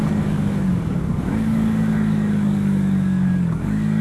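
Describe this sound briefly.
Triumph Speed 400's single-cylinder engine and exhaust under way, the note rising and falling with the throttle and breaking off sharply a few times.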